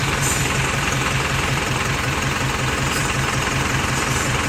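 An engine idling steadily with an even, rapid throb of about five pulses a second.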